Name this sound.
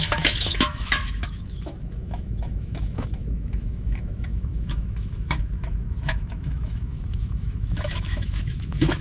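metal pot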